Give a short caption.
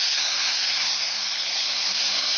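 BR Standard Class 4 tank engine 80105 blowing steam from its open cylinder drain cocks.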